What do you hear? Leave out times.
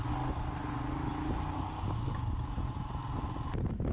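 Motorcycle engine running while riding, with steady road and wind rumble; the engine note rises and falls with the throttle.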